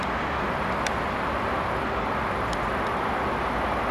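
Freight train of tank wagons approaching from a distance: a steady rumble and rail noise, with a few faint high clicks.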